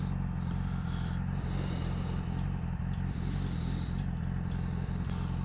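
Yamaha R6 sport bike's inline-four engine idling steadily while stopped, with no revving.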